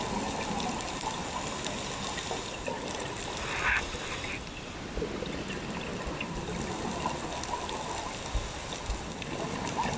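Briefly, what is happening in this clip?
Muffled water noise heard underwater, steady and fairly quiet.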